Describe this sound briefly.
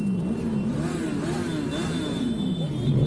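Motorcycle engines being revved over and over, the pitch climbing and dropping in quick repeated throttle blips, sometimes two bikes at once.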